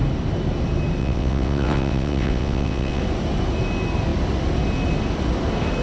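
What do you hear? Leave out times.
Steady roar of airliners and airport ground equipment heard from inside a jet bridge while boarding, with a faint high beep repeating at short intervals and a few light knocks.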